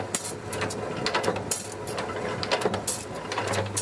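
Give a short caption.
Belt-driven flywheel power press cutting steel knife blanks from strip: a quick run of sharp metal clanks from the ram and die over the steady hum of the running machine.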